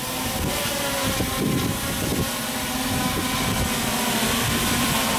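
Multirotor drone's electric motors and propellers whirring steadily, a set of held tones that waver slightly in pitch, with wind rumbling on the microphone.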